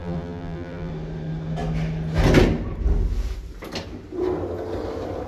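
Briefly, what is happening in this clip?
1960s Gendre Otis single-speed lift running with a steady low hum as the car travels.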